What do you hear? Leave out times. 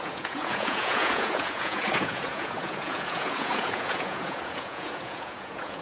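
Surf washing in over a sand beach, foam hissing around the feet, rising and easing in a few slow swells.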